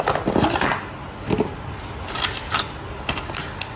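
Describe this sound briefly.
Unboxing handling noise.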